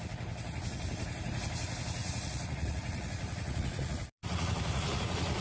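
High-pressure car-wash pump running steadily with its water jet hissing from the hose. The sound cuts out briefly about four and a half seconds in, then carries on the same.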